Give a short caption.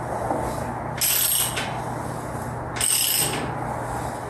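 Ratchet wrench worked in strokes on a bottom bracket tool.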